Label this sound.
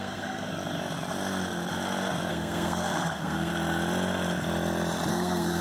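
ATV engine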